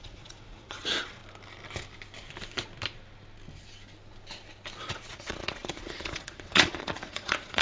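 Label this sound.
paper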